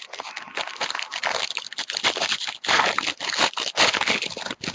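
Crinkling and tearing of a trading-card pack wrapper as it is torn open, a dense irregular crackle that lasts a few seconds.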